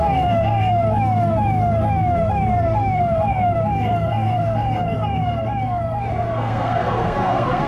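Ambulance siren sounding a fast repeating yelp, about two pitch sweeps a second. About six seconds in, the sweeps turn slower and fuller.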